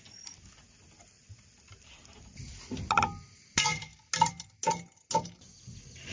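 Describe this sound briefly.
Steady high buzzing of insects.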